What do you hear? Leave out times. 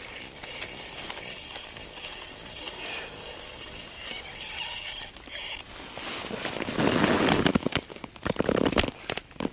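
Crackling, clicking handling noise as gloved hands reel line in on a small ice-fishing rod and reel.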